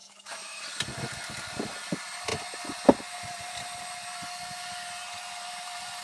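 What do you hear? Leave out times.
Robot vacuum cleaner running: a steady motor and suction noise with a constant whine and scattered clicks and knocks.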